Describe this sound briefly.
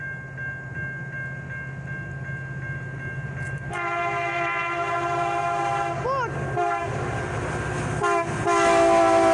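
Grade-crossing bell ringing steadily over the low rumble of an approaching Norfolk Southern diesel train.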